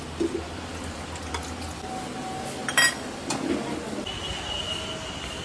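Dishes and utensils clinking: several sharp clinks over a steady low hum, the loudest clink about two and a half seconds in.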